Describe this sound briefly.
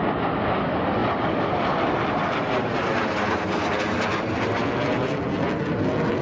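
MiG-29 fighter's twin jet engines during an aerobatic display: a loud, steady rushing noise.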